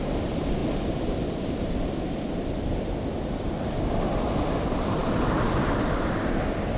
Clifton Park, Cromer, UK - Ocean Waves and Lapping water
Ocean waves and lapping water around feet in the sea foam on Cromer beach.
Zoom F1 and Zoom XYH-6 Stereo capsule
13 June 2020, 14:37